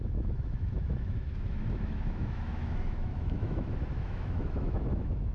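Wind buffeting the microphone of a moving car, over the steady low rumble of the car and its tyres on a rough dirt road.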